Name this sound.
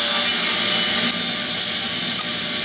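table saw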